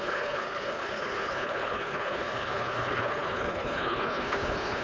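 Precision Matthews PM-727 milling machine running in low range as a combination drill-and-tap bit cuts and taps a hole through a metal plate: a steady, even machine hum with steady tones.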